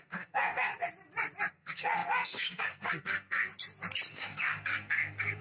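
Dog barking and yipping in quick, irregular bursts while play-wrestling with a young monkey.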